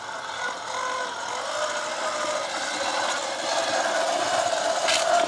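Traxxas TRX-4 RC crawler's electric motor and gears whining steadily as it crawls over dirt and rock, growing louder toward the end, with one sharp click near the end.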